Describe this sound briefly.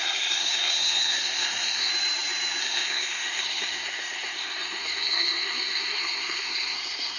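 Sound decoder of an N-scale Fleischmann M62 model locomotive playing the M62's two-stroke diesel engine through the model's small speaker, mixed with the running noise of the model train on the track.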